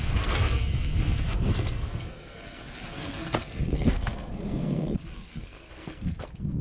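Wind buffeting an action camera's microphone as a mountain bike rides fast down a dirt trail, with scattered clicks and knocks from the tyres and bike on the rough ground. The rumble drops away about two seconds in and comes back in gusts later.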